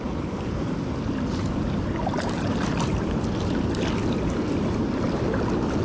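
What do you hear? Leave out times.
Rushing water of river rapids, a steady wash that slowly grows louder, with a few light knocks.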